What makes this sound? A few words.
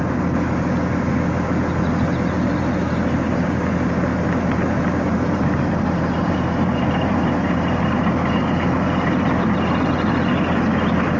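steam train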